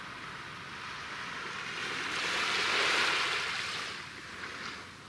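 Small sea waves washing in. One swell builds to a peak about halfway through and fades, and another rises near the end.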